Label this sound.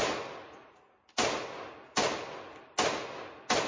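pistol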